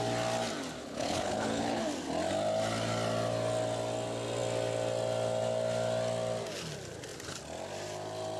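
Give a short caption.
Stihl backpack blower's engine running at high throttle, blasting air through its tube.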